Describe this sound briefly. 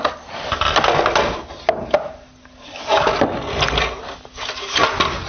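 Hard plastic parts of a 2021 Nissan Rogue LED headlight clattering, clicking and scraping as the inner reflector assembly is pulled free of its plastic housing, with knocks against a wooden workbench.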